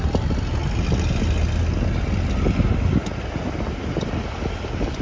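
Open jeep's engine running as it drives, with wind buffeting the microphone. The level drops and the rumble changes about three seconds in.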